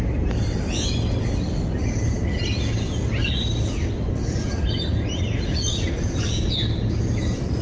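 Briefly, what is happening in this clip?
Outdoor ambience: several birds chirping and calling in short, frequent phrases over a steady low hum.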